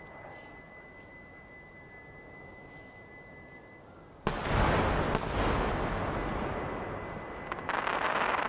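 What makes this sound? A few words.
fireworks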